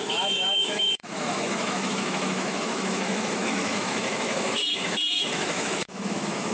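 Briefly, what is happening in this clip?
Malpua deep-frying in a large wok of hot oil, a steady sizzle, against busy street background of voices, vehicle engines and an occasional honking horn.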